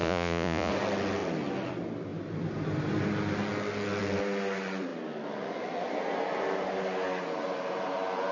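Several racing 115cc automatic scooters running at high revs, their engine notes overlapping. The pitch slides down and back up as bikes pass by and others follow.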